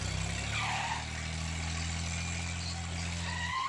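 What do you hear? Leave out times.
Low, steady machine drone from fairground ride machinery, over a general hiss of fair noise.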